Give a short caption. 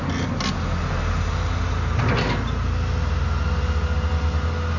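Caterpillar hydraulic excavator's diesel engine running steadily under digging load.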